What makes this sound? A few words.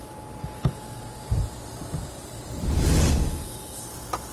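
water hose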